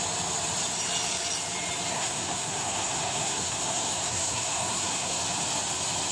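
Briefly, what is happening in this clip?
Belt-driven band saw running steadily, its blade cutting lengthwise through a log.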